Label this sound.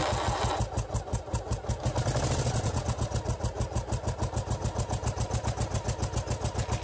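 motorcycle engine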